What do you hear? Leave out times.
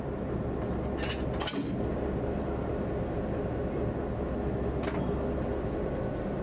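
Diesel shunting locomotive's engine running steadily close by, a constant low drone.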